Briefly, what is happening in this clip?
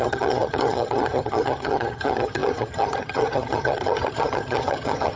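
A metal spoon stirring and scraping beetroot pulp against a fine mesh sieve in quick, repeated strokes, pressing the juice through into the bowl below.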